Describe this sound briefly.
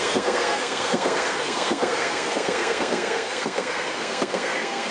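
Passenger train passing over a level crossing.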